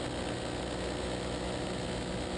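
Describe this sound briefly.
Paramotor engine and propeller running steadily in flight.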